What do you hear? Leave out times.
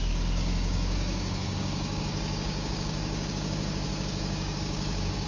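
Mercruiser 470 3.7-litre four-cylinder marine engine starting and settling into a steady idle.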